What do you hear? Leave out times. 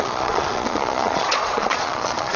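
Skateboard urethane wheels rolling on smooth concrete.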